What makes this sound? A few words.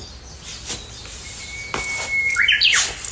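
bush warbler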